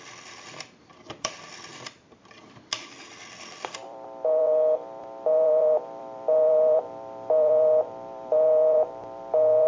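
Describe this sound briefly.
Rotary dial of an Automatic Electric AE40 telephone being dialled, each digit heard as a short burst of dial-pulse clicking with pauses between digits.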